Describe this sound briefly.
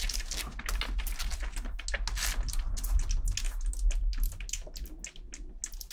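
A newborn kitten suckling on a baby-bottle nipple, making rapid, irregular clicking sounds as it feeds.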